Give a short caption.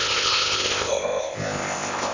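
Diesel engines of a Powertrac Euro 50 tractor and a JCB 3DX backhoe loader running under load through muddy ground.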